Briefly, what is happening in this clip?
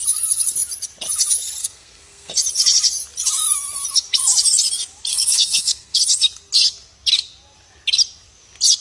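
A series of short, high-pitched animal chirps.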